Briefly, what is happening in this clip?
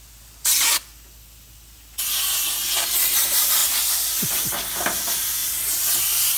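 A short sharp hiss of air.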